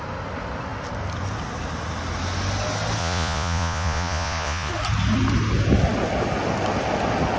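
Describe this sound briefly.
Road traffic at an intersection.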